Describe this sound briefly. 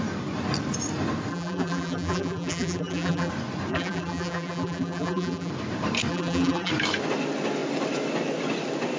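Steady mechanical rumble of workshop machinery, with scattered light metallic clicks from stamped metal oil filter end caps being handled.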